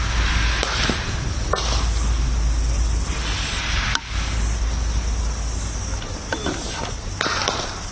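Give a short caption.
Cricket bat striking balls in the practice nets: about six sharp cracks.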